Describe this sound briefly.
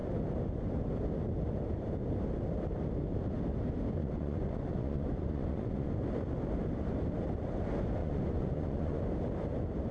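Steady wind rush over a helmet-mounted microphone on a motorcycle at road speed, with the BMW F750GS's engine running beneath it.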